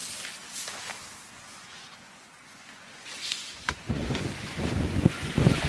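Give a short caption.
Strong wind gusting across the microphone and flapping the nylon fly of a backpacking tent as it is pitched.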